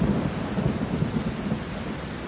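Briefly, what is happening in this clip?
Steady rain falling on concrete pavement, a continuous hiss of drops hitting the wet surface.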